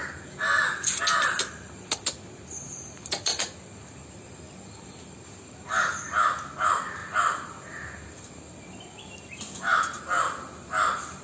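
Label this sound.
bird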